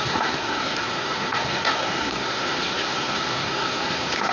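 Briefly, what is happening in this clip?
Chopped onions sizzling in hot oil on a flat tawa griddle.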